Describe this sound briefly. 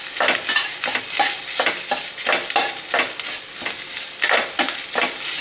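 A metal spatula stirring and scraping around a stainless steel kadai, dry-roasting grated coconut, shallots and spices.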